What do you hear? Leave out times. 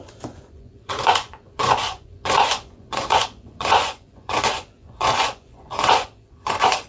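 Kitchen knife slicing a red onion on a plastic chopping board.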